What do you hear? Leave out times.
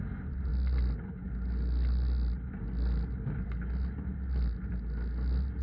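Land Rover's 300Tdi four-cylinder turbodiesel engine running under load as the vehicle crawls over rocks, with a heavy low rumble that swells and eases. Frequent short knocks and rattles from the rocks and the chassis come through alongside it.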